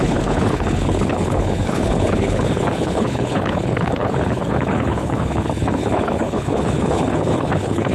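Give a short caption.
Wind buffeting the microphone on a moving motorcycle, with the motorcycle engine and street traffic running underneath.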